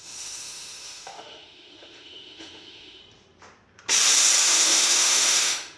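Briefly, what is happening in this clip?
Dry roasted moong dal poured rattling into the stainless-steel cup of an electric blade spice grinder, a few clicks as the lid goes on.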